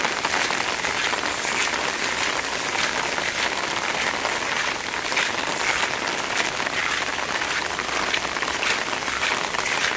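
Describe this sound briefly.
Steady rain falling on a wet paved street: an even hiss with many sharp drop ticks close by.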